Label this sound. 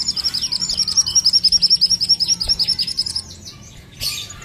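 sunbird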